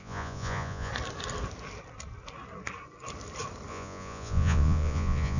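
Onewheel GT rolling over pavement, its tyre running with scattered clicks and knocks over the surface. A heavy low rumble sets in about four seconds in.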